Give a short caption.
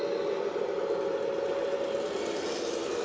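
Scale RC 4x4 trucks driving through a muddy puddle, their small electric motors and geared drivetrains whining steadily, with a few stretches of higher hiss.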